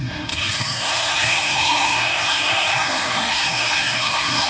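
Dremel rotary tool with a grinding bit spinning up about half a second in, then whining steadily as it widens a hole for a hose run. Its pitch sags briefly past the middle as the bit bites under load, then recovers.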